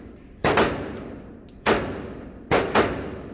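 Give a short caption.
Pistol shots in an indoor range.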